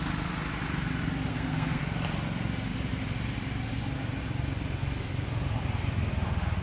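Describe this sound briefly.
Steady low outdoor rumble of background noise, with no distinct animal calls or knocks standing out.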